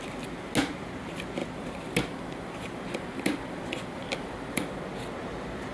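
A cat's claws picking at the cut edge of a cardboard box, giving sharp clicks about every second and a half, with fainter ticks between them.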